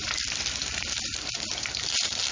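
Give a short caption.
Fish pieces deep-frying in hot oil in a kadai: a dense, steady sizzle full of small crackling pops. A low steady hum joins under it past the two-thirds mark.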